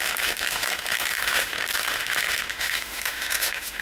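Clear plastic packaging crinkling as a bundle of paper die-cut pieces is worked out of it, in quick irregular crackles that drop away briefly near the end.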